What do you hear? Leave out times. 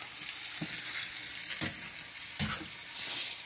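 Oil sizzling steadily in a nonstick frying pan as dried salted fish (bisugo, threadfin bream) fries in it. A handful of short clicks and knocks come from metal tongs against the pan as the fish is turned and lifted out.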